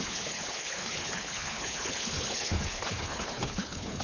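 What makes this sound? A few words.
river water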